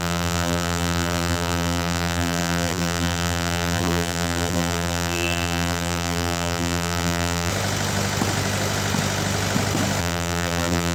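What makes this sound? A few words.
volleyball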